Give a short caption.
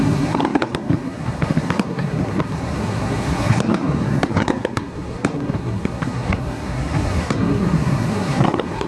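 Aerial fireworks shells bursting overhead in a continuous barrage of bangs and crackling.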